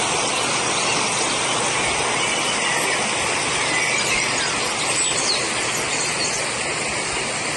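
Steady rush of a shallow, rocky stream running over stones, with a few faint bird chirps.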